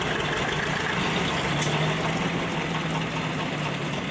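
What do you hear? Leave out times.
Air-cooled engine of a Robur LO truck running steadily at low revs as the truck pulls away.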